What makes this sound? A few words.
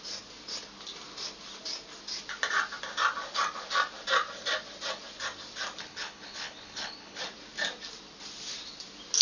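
fabric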